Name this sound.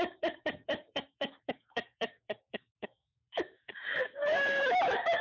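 laughter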